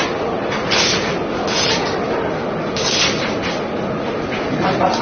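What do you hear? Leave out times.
Stainless steel railing panel being handled and fitted between the posts.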